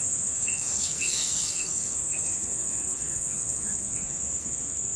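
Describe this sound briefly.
Steady high-pitched insect buzz, typical of crickets in grass.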